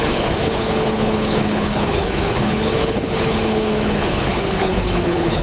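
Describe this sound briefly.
Volvo B7TL double-decker bus on the move, heard from inside: the engine's cooling fan gives a loud hoover-like whine of several tones that slowly rises and falls with engine speed, over the rumble of the engine.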